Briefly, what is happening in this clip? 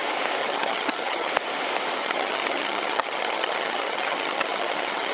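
Shallow stony river running.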